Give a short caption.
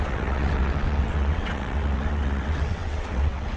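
Road traffic on a busy street: a steady low rumble of passing vehicles.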